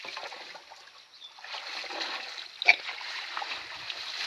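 Shallow water splashing and sloshing as men wade and kick water beside a fishing net, with one sharp, louder splash about three seconds in.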